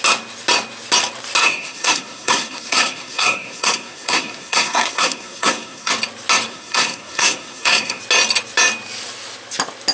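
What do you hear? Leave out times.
Metal-on-metal clinking as the crankshaft is worked out of a Briggs & Stratton engine's crankcase.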